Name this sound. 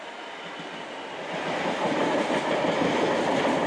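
freight train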